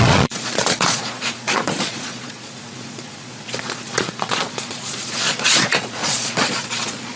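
A louder noise cuts off abruptly about half a second in, then faint, scattered crinkles and clicks of a paper book page as a cat bites and chews its corner.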